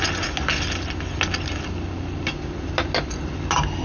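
Wooden spoon stirring a thick vegetable purée in an enamel pot, with irregular light knocks and clinks against the pot's sides and a couple of sharper clinks near the end.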